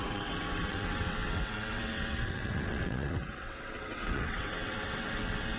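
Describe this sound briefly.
LEM LX4 mini motocross bike's small engine running under load while riding, heard from a microphone inside the rider's helmet.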